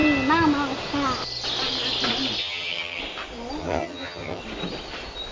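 The last ring of a struck iron triangle bell fades out in the first half-second, then quiet outdoor forest sound with birds chirping and a child's voice speaking softly.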